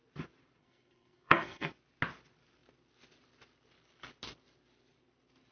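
Scattered sharp knocks and clatter of kitchen work, several short strikes at irregular intervals with the loudest about one and a half seconds in.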